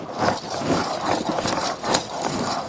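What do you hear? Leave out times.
Plastic slime mixer being worked fast with slime inside: a steady rattling and scraping, full of small clicks.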